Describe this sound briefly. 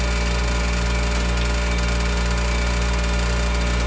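Steady low electrical hum.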